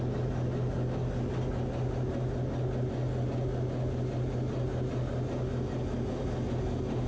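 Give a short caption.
TEM2UM diesel shunting locomotive's PD1M diesel engine running steadily during a post-repair load test. It makes a loud, even drone with a constant low hum, heard from inside the radiator and cooling-fan chamber.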